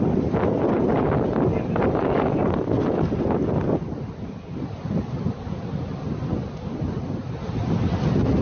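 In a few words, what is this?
wind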